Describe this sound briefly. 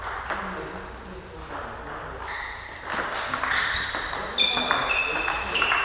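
Table tennis rally: the ball clicking back and forth off the bats and the table.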